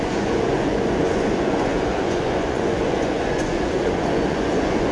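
Loud, steady rumbling din of a busy city junction at night, with no single event standing out and a faint steady hum underneath.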